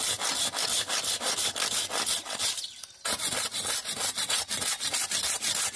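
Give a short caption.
Handsaw cutting through a green bamboo culm near its base.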